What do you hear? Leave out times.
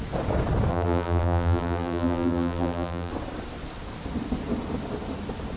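Thunderstorm: steady rain with thunder rumbling several times.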